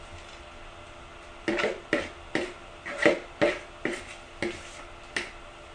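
Metal spoon tapping and scraping on ceramic as crumbly pecan crust mixture is knocked out of a mixing bowl into a baking dish. About eight light, uneven clicks start about one and a half seconds in.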